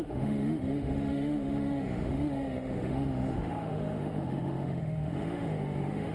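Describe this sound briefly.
Motocross dirt bike engine heard up close from the bike itself, revving up and dropping back over and over as the rider opens and shuts the throttle and shifts around the track.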